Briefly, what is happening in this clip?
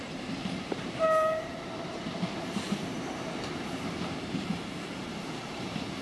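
Long container freight train running past on an electrified line: a steady rumble with a rhythmic clatter of wheels over the rails.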